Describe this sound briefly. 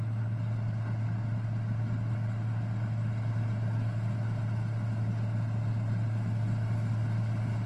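Case IH 2188 combine harvesting soybeans: its diesel engine and threshing machinery running with a steady drone, growing slowly louder as the combine approaches.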